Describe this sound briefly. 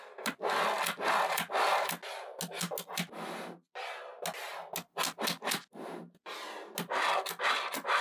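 Small neodymium magnet balls clicking sharply as they snap together, in quick irregular runs, mixed with stretches of rattling as hands press and slide panels made of the balls.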